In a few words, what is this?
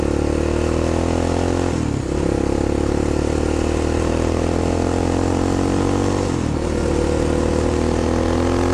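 ATV engine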